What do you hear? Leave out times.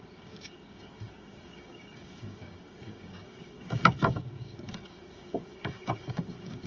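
Honey bees buzzing in a steady hum over an open hive, with scattered wooden knocks and scrapes as the hive frames and wooden cover boards are handled.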